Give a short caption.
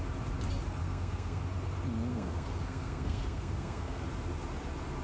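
Inside a moving double-decker bus: steady low engine and road rumble, with a few faint clicks along the way.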